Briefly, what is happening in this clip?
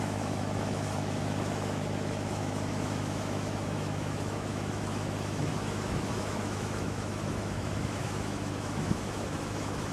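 Engine of a small river cargo boat passing close.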